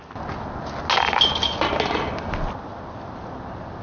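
A disc slamming into the metal chains of a disc golf basket about a second in, the chains jangling and ringing briefly before settling.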